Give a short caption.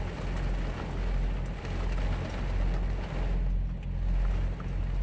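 Rain falling steadily on a truck cab and windshield, over the steady low hum of an idling diesel engine.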